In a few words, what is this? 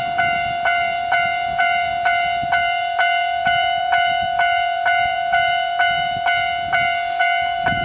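crossing bell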